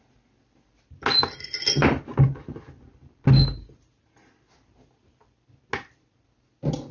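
Small metal objects clinking and being set down on a hard surface as jewelry and measuring tools are handled. A run of light, ringing clinks comes about a second in, a louder knock follows about three and a half seconds in, and two softer knocks come near the end.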